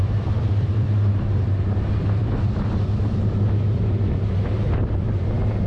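Outboard motors running at cruising speed with a steady low drone, under heavy wind buffeting the microphone and the rush of the churning wake.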